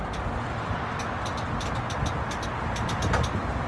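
Amtrak California bilevel passenger cars rolling slowly past: a steady low rumble, with a run of quick light clicks starting about a second in.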